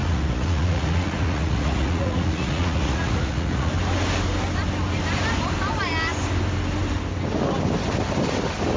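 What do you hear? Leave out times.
A boat's engine running at a steady low hum, with wind buffeting the microphone and the wash of water along the hull.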